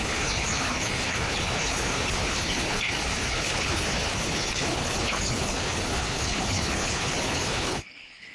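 Steady rushing outdoor noise with a few short bird chirps scattered through it. Near the end it cuts off suddenly to a much quieter background.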